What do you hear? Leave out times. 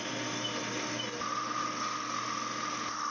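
Wood lathe running while tools cut a turned wooden screwdriver handle.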